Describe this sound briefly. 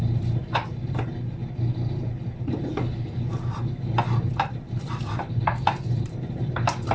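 Hands kneading wheat-flour dough in a glass baking dish: irregular soft knocks and clicks as the dough is pushed and folded against the glass, over a steady low hum.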